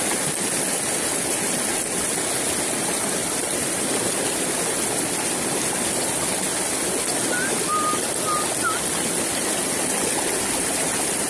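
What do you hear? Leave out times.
Shallow rocky stream running: a steady rush of flowing water over stones.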